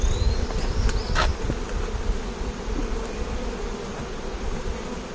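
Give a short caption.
Honeybees buzzing around an opened hive: a steady hum from a colony stirred up by the hive being split and worked, growing gradually quieter.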